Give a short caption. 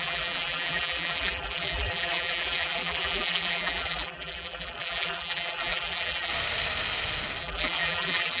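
Electric rotary hammer drill boring an anchor bolt hole into concrete.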